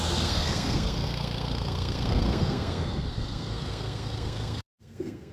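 Wind rushing over the microphone and a motorcycle engine running while riding, cutting off suddenly near the end.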